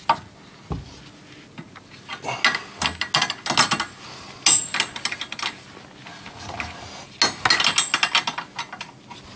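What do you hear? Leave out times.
Irregular metallic clicks, clanks and rattles of a garage door cable drum being turned and tightened onto its steel torsion shaft, with a couple of short high squeaks.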